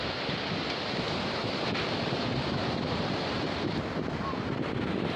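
Surf washing onto a shingle beach, with wind buffeting the microphone in irregular low gusts.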